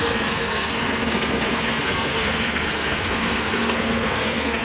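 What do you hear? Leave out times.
Three-roll soap refining mill running: a continuous, even mechanical drone with a steady low hum from its motor and roller drive.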